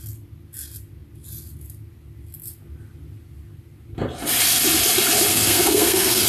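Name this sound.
safety razor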